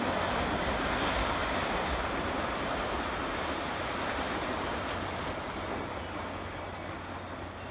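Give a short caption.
A demolition excavator's diesel engine runs steadily.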